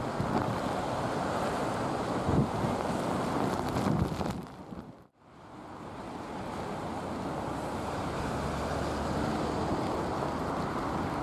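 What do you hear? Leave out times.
Gusting storm wind buffeting the microphone over the rushing noise of airliner jet engines.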